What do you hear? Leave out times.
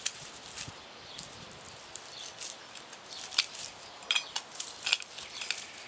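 Digging in dirt and stones with a hand trowel and bare hands: irregular scrapes and small sharp knocks as a buried crystal is worked loose from the ground.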